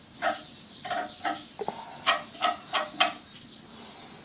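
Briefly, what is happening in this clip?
Light, irregular clinks and scrapes of a metal spatula against a small porcelain bowl and the wood as warm hide-glue putty is scooped up and spread into the damaged moulding.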